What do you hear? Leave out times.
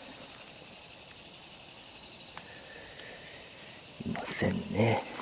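Night insects singing: one steady, high-pitched, unbroken trill over the woodland background.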